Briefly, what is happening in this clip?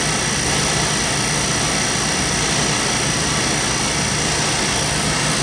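Steady machinery drone of a running wiped-film short-path distillation unit: an even hiss-like noise with a low hum underneath, unchanging throughout.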